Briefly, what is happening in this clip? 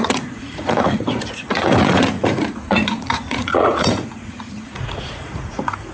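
Thick strawberry juice being poured from a plastic jug through a funnel into glass bottles.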